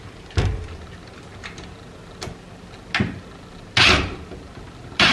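A handful of short knocks and clunks, about a second apart, as a metal hook and a cordless drill are worked against wooden wall panelling to fit the hook; the loudest comes about four seconds in.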